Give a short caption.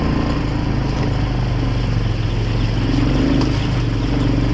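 ATV engine running steadily at low speed as the quad rolls along a dirt track.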